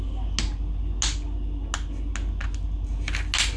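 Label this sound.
clicks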